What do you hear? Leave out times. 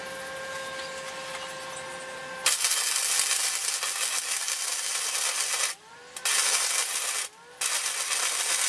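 Arc welding on steel square tubing.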